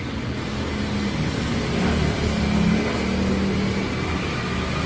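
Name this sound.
background noise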